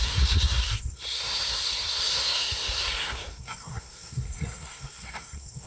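Steady hissing in two stretches, the second even and about two seconds long, over low bumps and thuds of handling; after it, quieter rustling.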